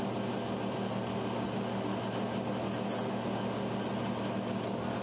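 Soft-serve ice cream machine running as it dispenses ice cream into a cone with its chocolate ripple topping: a steady mechanical hum of several low tones over a hiss.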